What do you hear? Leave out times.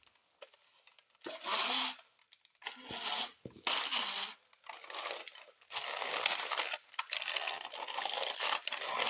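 Toy model cars clattering, clinking and scraping against each other and a concrete floor as they are stomped on and crushed underfoot, in an irregular run of many small impacts.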